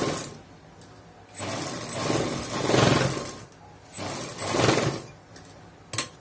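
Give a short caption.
Domestic sewing machine stitching a fabric strip in three short runs, starting and stopping between them.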